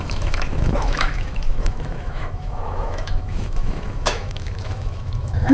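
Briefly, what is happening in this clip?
Hot water poured from an electric kettle into an enamel basin of water, with a few sharp knocks as the kettle and basin are handled.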